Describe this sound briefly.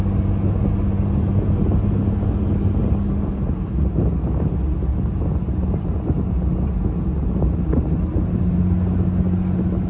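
A 2006 Jeep Wrangler's 4.0-litre inline-six, its exhaust cut to make it louder, drones steadily while cruising at highway speed around 2,000 rpm, heard from inside the cab with tyre and wind noise under it.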